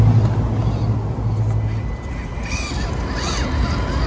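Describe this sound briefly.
Axial SCX24 micro RC crawler's small electric motor and gears running as it crawls over dirt and rocks, with scattered small clicks.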